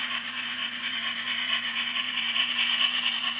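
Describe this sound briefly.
N scale model steam locomotives running past close by.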